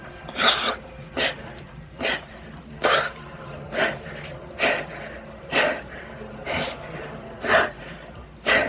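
Sharp, hissing breaths forced out through clenched teeth, about one a second, from a man straining through a set of one-arm dumbbell rows, one breath per rep.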